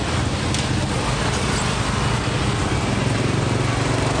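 A small engine running steadily with a low, even rumble, such as a motorbike or scooter idling.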